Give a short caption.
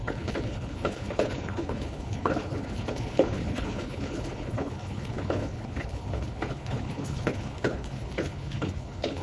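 Steady rain falling on dense leafy foliage.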